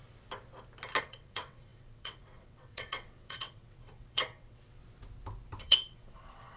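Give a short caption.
Metal tools and parts clinking and knocking against the steel milling vise and jig as a CAT 30 tool holder is worked at, stuck tight in the tapered bore of the jig block.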